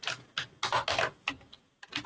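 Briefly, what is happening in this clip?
Computer keyboard keystrokes.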